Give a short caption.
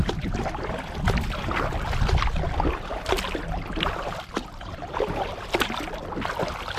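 Wind buffeting the microphone, with water splashing and lapping against a plastic kayak's hull as it moves across choppy water. Irregular small splashes run over a steady low rumble.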